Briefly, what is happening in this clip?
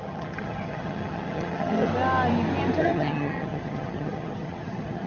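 Steady low hum of an idling car, heard from inside its cabin.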